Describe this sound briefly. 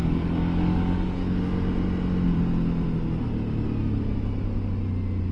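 Suzuki V-Strom DL650 XT's V-twin engine running as the motorcycle is ridden, its pitch rising and falling several times with the throttle.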